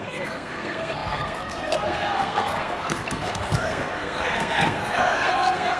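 Arena crowd and distant shouting voices during a wrestling bout, with scattered short clicks, growing louder near the end.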